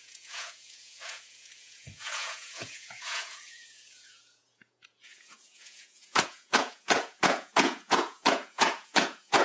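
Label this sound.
roti clapping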